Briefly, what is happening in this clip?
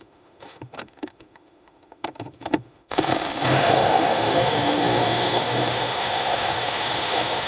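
A few light taps and clicks as a socket on an extension is fitted onto a nut.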